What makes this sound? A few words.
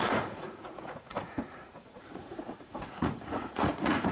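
car bumper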